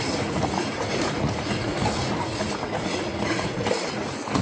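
Steel ladle stirring semolina cooking in jaggery syrup in a steel pot, with scattered clinks and scrapes of metal on metal, one sharper clink near the end, over a steady hiss.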